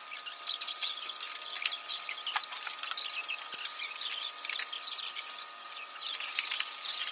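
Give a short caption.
Fast-forwarded sound of paper posters being pulled off a display wall: a dense run of high-pitched squeaks and chirps with a few sharp clicks, over a steady high tone.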